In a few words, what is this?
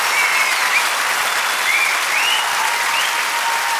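audience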